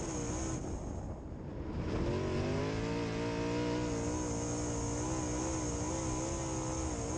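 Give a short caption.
A dirt-track modified's V8 engine heard from inside the cockpit, running hard down the straights.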